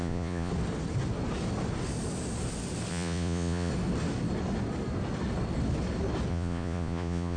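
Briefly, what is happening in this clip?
Narrow-gauge steam train rolling, heard from an open passenger car.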